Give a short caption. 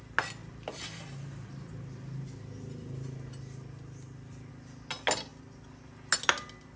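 A steel kitchen knife and a ceramic plate clinking and knocking as chopped chives are scraped off a wooden cutting board onto the plate: a scattering of short, sharp clinks, a few in quick pairs, over a steady low hum.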